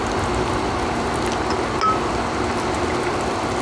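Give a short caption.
A metal ladle scooping kimchi hot-pot soup from a pan into a ceramic bowl: soft pouring and a dozen or so scattered light clinks and taps of the ladle against the pan and the bowl, over a faint steady hum.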